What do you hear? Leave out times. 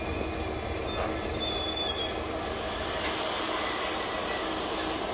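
Class 66 diesel-electric locomotive's two-stroke EMD engine running with a steady low rumble and hum as the loco rolls slowly past.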